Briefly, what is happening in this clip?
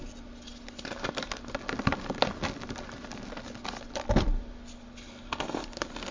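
Hands crushing molded gym chalk blocks into powder: a steady run of soft crunches and crackles, with several louder crunches scattered through.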